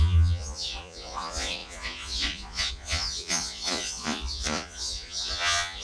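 Small birds giving quick, high chirps that fall in pitch, repeated over and over, with one harsher, buzzier call about six seconds in. A short, low rumble comes right at the start.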